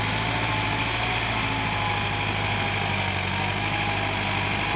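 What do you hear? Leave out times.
Tractor diesel engine running steadily under load as it pushes earth with a front blade.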